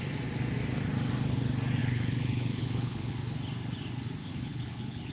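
A vehicle engine running with a steady low hum, a little louder about two seconds in. Faint bird chirps come through in the second half.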